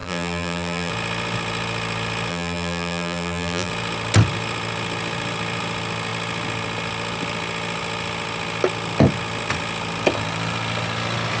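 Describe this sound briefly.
An SUV's engine idling steadily.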